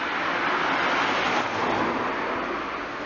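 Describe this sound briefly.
Road traffic: a motor vehicle passing close by.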